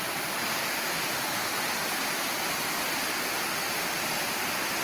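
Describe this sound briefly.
Muddy flash-flood water rushing steadily down the river channel, the head of a flood surge carrying runoff from rain upstream in the hills.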